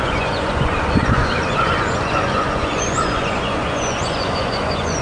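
Outdoor riverside ambience with birds calling: short high chirps and whistles from small birds and a distant fowl calling, with a soft thump just under a second in.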